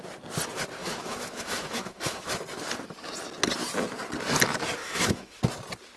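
Polystyrene foam packing scraping and squeaking against a 3D printer's aluminium-extrusion gantry frame as the frame is worked out of its foam cutout, with a few sharper scrapes past the middle.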